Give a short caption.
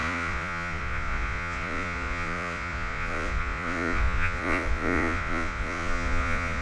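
Dirt bike engine running along a trail, its revs rising and falling repeatedly as the throttle is worked and gears change.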